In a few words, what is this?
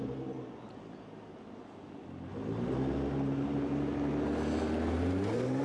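car engine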